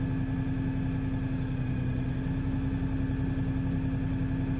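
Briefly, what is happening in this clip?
Diesel engine of an LS XR4140 compact tractor running at a steady speed, a constant hum with no change in pitch, with a few faint clicks.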